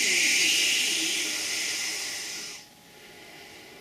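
A woman's long, slow, deliberate exhalation blown out through the mouth as a calming out-breath. It is a steady breathy hiss that softens gradually and stops a little under three seconds in.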